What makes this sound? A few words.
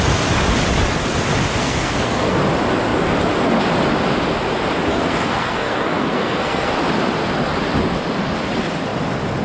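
rapids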